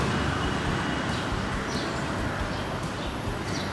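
Steady background road-traffic noise, with a few faint short high chirps.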